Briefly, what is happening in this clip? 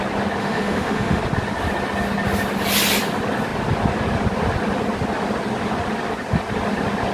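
Steady mechanical hum with a constant low tone.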